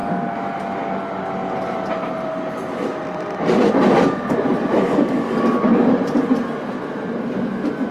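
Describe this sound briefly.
Running noise of a JR East E231 series commuter train heard from inside a motor car: wheels rumbling and clattering over rail joints.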